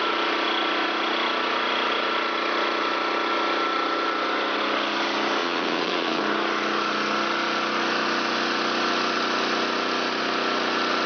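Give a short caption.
Honda engine of a Kränzle B 270 T pressure washer running steadily, with the hiss of the high-pressure water jet from a rotary nozzle striking paving stones.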